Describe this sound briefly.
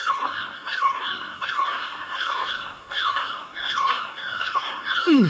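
Several gulls calling over and over as they circle overhead.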